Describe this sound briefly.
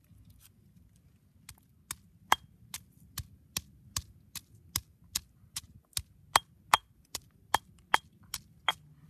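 Stone pestle pounding garlic in a stone mortar: a few scattered knocks.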